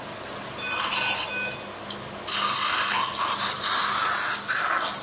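A harsh rasping, scraping noise for about two and a half seconds in the second half, over a low steady hum, with a shorter, fainter scrape about a second in.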